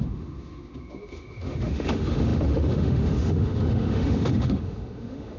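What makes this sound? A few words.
metro train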